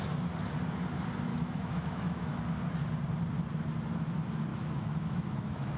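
Steady low rumble of vehicle traffic with a droning hum, unchanging throughout.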